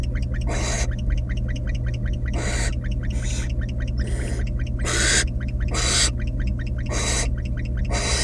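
Barn owl nestlings giving their hissing, snore-like food-begging calls, about eight rasping hisses at roughly one a second, while being fed.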